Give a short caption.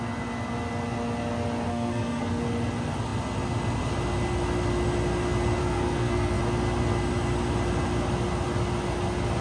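1983 Whirlpool heat pump outdoor unit running, its compressor and fan making a steady hum with a steady low tone.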